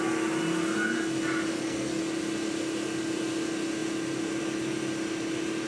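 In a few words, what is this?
CNC mill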